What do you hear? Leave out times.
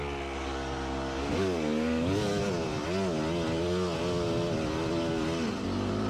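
Enduro motorcycle engine revving up and down over and over as the throttle is worked.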